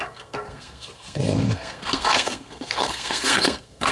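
Cardboard box and paper packaging handled by hands: irregular rustling, scraping and crinkling strokes, with a brief low hum about one and a half seconds in.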